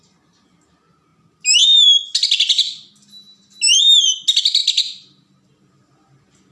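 Male oriental magpie-robin singing two loud phrases, each a clear whistle sliding up and down followed by a fast rattling run of notes. The first phrase starts about a second in.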